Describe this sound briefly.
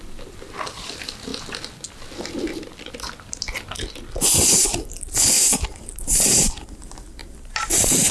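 Close-miked eating of bibim noodles: a run of wet slurps, bites and chews of the sauced cold noodles and crunchy toppings, each coming as a separate burst.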